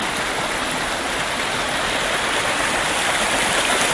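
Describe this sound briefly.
Small forest brook running and splashing over stones.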